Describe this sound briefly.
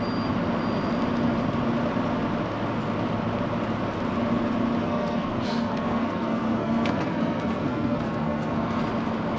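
Motorhome driving, heard from inside the cab: a steady engine drone and road rumble, with a few sharp clicks or rattles now and then.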